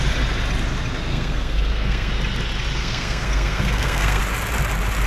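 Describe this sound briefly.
Heavy rain beating on a car, heard from inside the cabin over the car's steady low rumble.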